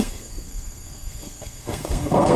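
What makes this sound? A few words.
knock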